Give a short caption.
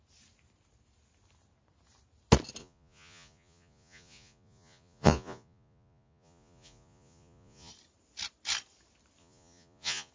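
A knife cutting and scraping at thin branches.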